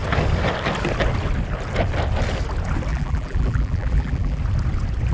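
Water rushing and splashing along the hull of a Streaker sailing dinghy under way, with heavy wind buffeting on the microphone. The splashing is busiest in the first couple of seconds.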